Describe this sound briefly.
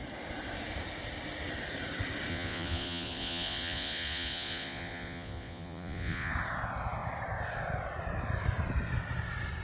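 XiCoy 45 turbine of a Sebart Mini Avanti model jet running loud at high power for the takeoff, with a high-pitched turbine whine.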